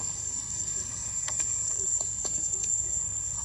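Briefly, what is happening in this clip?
Steady high-pitched drone of insects, one unbroken thin tone.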